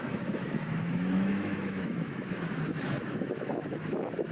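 Off-road 4x4 engine revving on a trial course: the revs climb about half a second in and fall back, with a rougher, rattling sound under the engine in the last seconds.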